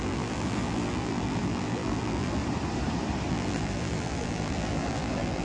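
Rushing floodwater of a rain-swollen, muddy hill stream: a steady, even rush of water with no let-up.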